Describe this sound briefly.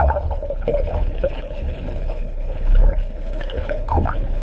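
Underwater sound from a camera held below the sea surface: muffled gurgling and water rushing past the housing over a steady low rumble and a steady hum.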